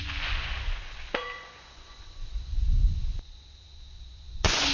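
The echo of a 6.5 Creedmoor rifle shot from a Howa 1500 HCR dies away. About one and a half seconds in comes the delayed ring of the steel plate being hit at 500 yards. Near the end the rifle fires again.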